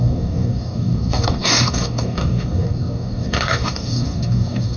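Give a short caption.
A paper picture book being handled and its page turned: a few short soft paper rustles and one sharp light knock, over a faint steady low room hum.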